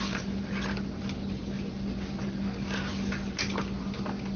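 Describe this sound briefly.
Pages of a paperback book being fanned and turned, making soft papery swishes.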